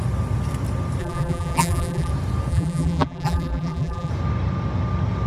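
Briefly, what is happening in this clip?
Cabin noise of a CRJ-900 regional jet with its rear-mounted General Electric CF34 turbofans running: a steady hum with a held whine.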